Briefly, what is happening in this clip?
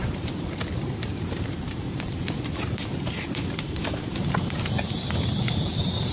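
Close-up food-prep handling sounds on a wooden cutting board: lemon slices being pressed into slits cut in a whole red sea bream and a knife cutting through a lemon, heard as scattered small clicks and taps.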